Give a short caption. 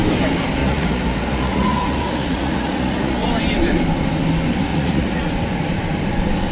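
Steady low rumble and hiss inside an air-conditioned railway passenger coach, heard from within the carriage.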